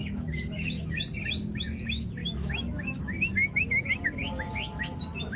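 Cucak ijo (green leafbird) singing in full voice: a fast, unbroken run of short sweeping chirps and whistles, over a steady low background din.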